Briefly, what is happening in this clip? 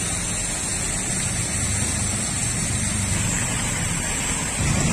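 Steady, even high-pitched hiss of insects in riverside jungle vegetation, with a low hum beneath.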